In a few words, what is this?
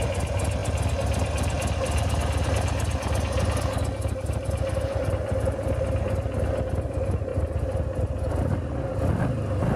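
motorcycle engine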